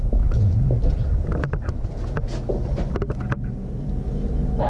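Low rumble of wind and handling on the microphone with a few footstep clicks. About a second after the doorbell button is pressed, near the end, a doorbell chime begins to ring.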